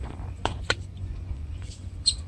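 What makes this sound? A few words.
chirping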